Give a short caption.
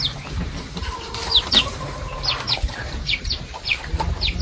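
Chickens clucking and peeping, many short high chirps in quick succession, with a few sharp knocks in the background.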